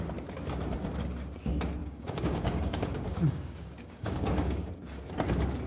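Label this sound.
pigeon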